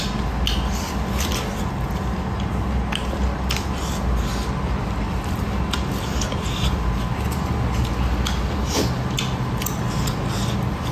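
Close-up eating sounds of two people eating rice and chicken curry with their hands: irregular wet mouth clicks and chewing, with soft squelches of fingers working the rice, over a low steady hum.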